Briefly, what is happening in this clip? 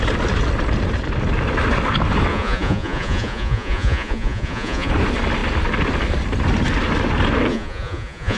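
Wind buffeting the camera microphone and mountain bike tyres rolling fast over a dirt and gravel trail, with frequent knocks and rattles from the bike over stones and bumps.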